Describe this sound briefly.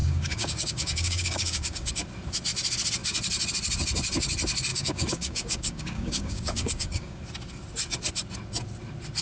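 Socket ratchet clicking faintly in quick runs as the spool valve assembly's bolts are run down, with a few light handling knocks.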